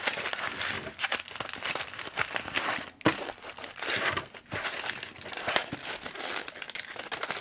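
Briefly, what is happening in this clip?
Crumpled aluminium foil crinkling and crackling in irregular bursts as hands press and fold it around a foam block.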